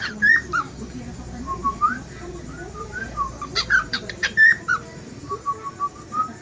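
Cockatiel whistling: a string of short rising whistled notes, with louder clusters of sharper calls near the start and again about three and a half seconds in.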